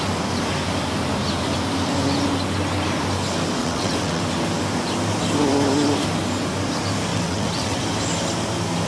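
Bumblebee buzzing in flight as it moves low among the flowers, a steady low hum that swells briefly about five and a half seconds in.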